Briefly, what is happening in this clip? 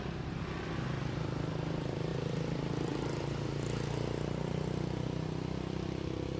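A motor vehicle passing by over steady outdoor noise.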